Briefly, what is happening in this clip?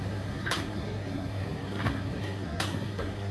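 Indesit IDC8T3 condenser tumble dryer running, a steady motor hum with irregular clicks and knocks of the load tumbling in the drum.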